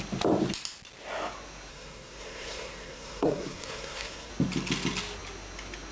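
Two sharp clicks from a handheld dog-training clicker, about three seconds apart, marking the puppy's try at the plate. Short low rattling sounds follow near the end.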